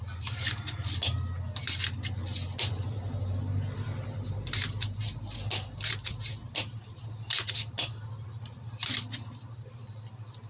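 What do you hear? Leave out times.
Spring-loaded desoldering pump (solder sucker) being cocked and fired again and again on the board: sharp snaps, several with a short hiss of suction, about a dozen in all, over a steady low hum. The pump is worn out and not clearing the solder well.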